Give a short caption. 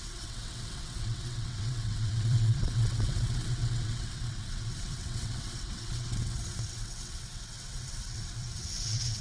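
Wind rushing over the camera microphone of a paraglider in flight.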